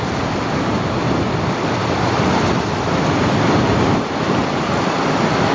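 Steady rushing noise of water and wind, with wind buffeting the microphone.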